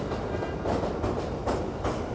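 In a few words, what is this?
subway train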